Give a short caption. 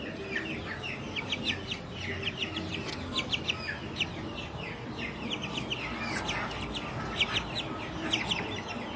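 Young Ayam Cemani chickens peeping and clucking: many short, high, falling cheeps in quick succession.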